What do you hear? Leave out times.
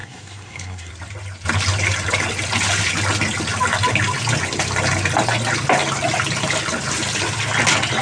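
Tap water running into a large basin while bowls are rinsed under it, with a few sharp knocks of dishes against each other.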